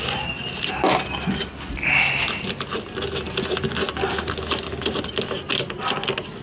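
Metal clutch parts being fitted by hand onto the clutch hub of a motorcycle engine: scattered small metallic clicks and ticks, with one sharp click about half a second in.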